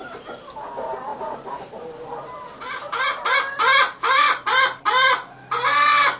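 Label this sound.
chicken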